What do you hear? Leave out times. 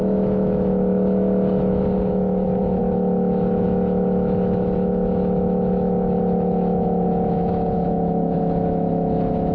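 Motorcycle engine running at a steady cruising speed, its note holding one pitch throughout.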